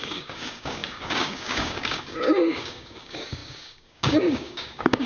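A man's muffled groans and whimpers through a taped-over mouth as he struggles, with a couple of sharp knocks about five seconds in.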